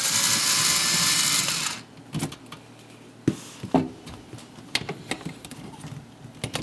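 A power driver with an 8mm socket runs for about two seconds, loosening the screw of the drain hose clamp. A few clicks and knocks follow as the hose is handled.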